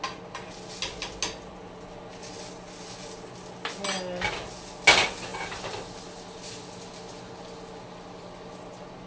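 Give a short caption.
Metal utensil clinking and scraping against a nonstick frying pan while eggs are being scrambled.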